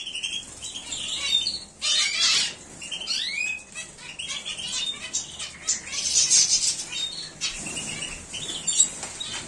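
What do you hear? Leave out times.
Small cage birds, canaries and goldfinches, flying about a flight room: wings fluttering between perches, with many short chirps and calls throughout.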